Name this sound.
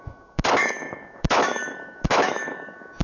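pistol gunshots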